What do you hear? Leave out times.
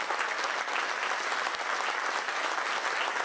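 Audience applauding steadily: many hands clapping at once in a large hall.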